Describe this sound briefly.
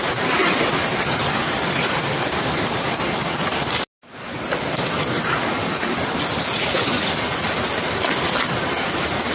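Insects chirring steadily in a high, fast-pulsing drone over a faint background hiss.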